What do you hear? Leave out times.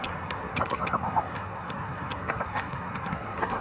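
Hens giving short runs of soft, rapid clucks over and over while pecking grain, with sharp ticks of beaks striking the grain in a plastic scoop and a few brief high chirps.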